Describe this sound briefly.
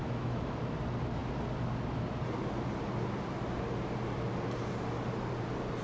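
Taiwan High Speed Rail train heard from inside a carriage.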